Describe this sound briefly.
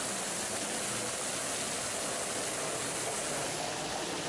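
Water fountain jets spraying and splashing into the basin close by.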